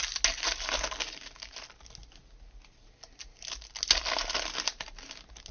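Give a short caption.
Football trading cards handled and flipped through by hand.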